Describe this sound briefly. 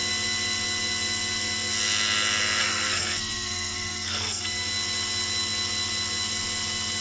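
Sherline milling head's motor running with a steady hum while a stepper-driven CNC rotary table indexes a brass blank for cutting ratchet teeth.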